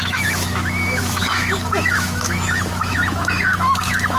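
A penguin colony calling: many short calls overlapping one another throughout, over a steady low hum.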